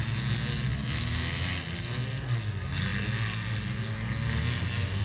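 Engines of demolition derby cars running together in a continuous drone.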